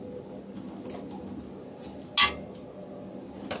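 Hands handling artificial greenery stems and a grapevine wreath on a worktable: a few faint ticks and rustles, with one sharp click about two and a half seconds in.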